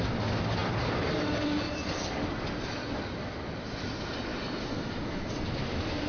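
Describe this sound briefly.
Train passing close by, its cars clattering over the rail joints in a steady stream of clicks.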